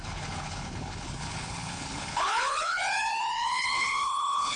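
Fire truck engine idling with a low rumble, then about halfway through the truck's siren comes on loud, its pitch sweeping up and levelling off into a steady high wail.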